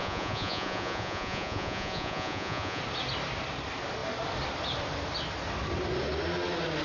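House sparrows chirping now and then, short high chirps over a steady wash of city traffic noise. About five and a half seconds in, a passing vehicle's engine swells and fades, the loudest sound here.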